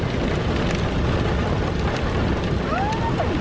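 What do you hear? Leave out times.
Heavy rain pouring steadily, a dense, unbroken hiss with a deep rumbling low end.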